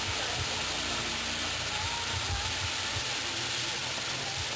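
Star-shaped ground firework set piece burning, its fountains giving a steady rushing hiss with a low rumble underneath.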